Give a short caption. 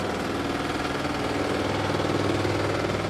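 An engine running steadily at an even speed, its firing pulses making a fast, even rhythm.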